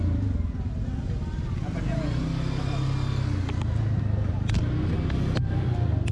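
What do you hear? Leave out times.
Busy outdoor street-market ambience.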